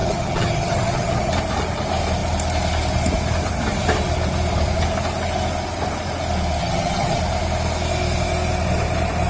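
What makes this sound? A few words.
excavator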